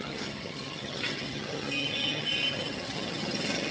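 Busy street traffic: motorcycle and car engines running and passing, at a steady level, with a few short knocks and a brief higher sound about two seconds in.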